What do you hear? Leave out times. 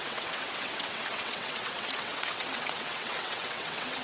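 Steady rain: an even hiss with many small drop ticks.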